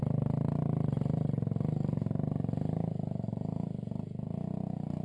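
Off-road motorcycle engine running close by at a steady low speed, a little quieter from about four seconds in.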